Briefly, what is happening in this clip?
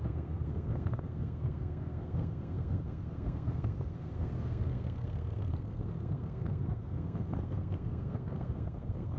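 Motorcycle riding at steady highway speed: wind rushing over the microphone with the engine of a Yamaha Fazer 250, a single-cylinder bike, running underneath as a low, even rumble.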